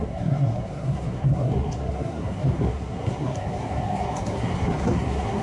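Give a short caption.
Inside a Class 720 Aventra electric multiple unit running along the track: a steady rumble of wheels on rail with occasional knocks over joints.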